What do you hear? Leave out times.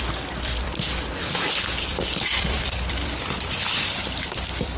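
Raw turkey pieces being handled and turned over by hand while salted: wet squelching of meat, with irregular soft slaps and clicks as pieces drop onto the covered table.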